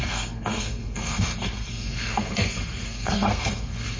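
Kitchen knife peeling fresh ginger root on a plastic cutting board: faint scraping and rubbing, with a light tap of the blade on the board about once a second.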